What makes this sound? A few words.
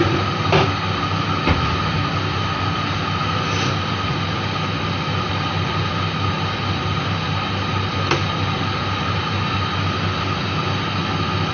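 cookware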